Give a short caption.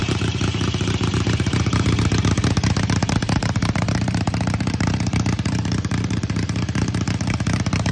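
1946 Harley-Davidson 45 WR flathead V-twin race engine running steadily.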